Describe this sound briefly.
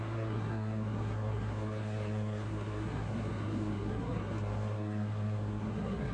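Scag Tiger Cat zero-turn mower cutting grass: its engine and the 61-inch deck's spinning blades run steadily at a constant pitch.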